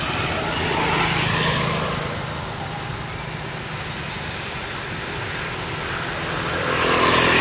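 Road traffic: a vehicle passing, its noise swelling about a second in and fading, then another building up near the end, over a steady low engine hum.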